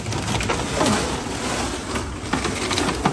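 Close handling of a boat's electrical cables and corrugated plastic wire conduit: rustling and scraping, with scattered sharp clicks and a few short squeaks as the conduit is pulled and rubbed.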